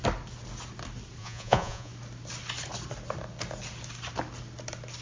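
Pages of a large hardcover book being flipped through by hand: soft paper rustling with a few sharp page flaps, the loudest one near two seconds in.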